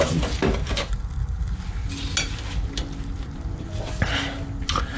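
Scattered metallic clicks and knocks of tools and parts being handled while a Rolls-Royce Phantom I clutch assembly is worked into place, the loudest at the very start. A faint steady hum comes in about two seconds in.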